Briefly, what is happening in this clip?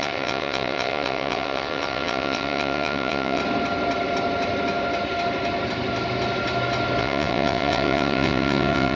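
LDH1250 diesel-hydraulic locomotive approaching with its engine growing steadily louder, with steady tones.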